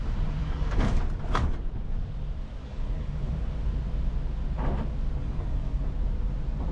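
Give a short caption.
Cabin sound of an Iveco Crossway city bus driving on a wet road: a steady engine drone and tyre noise.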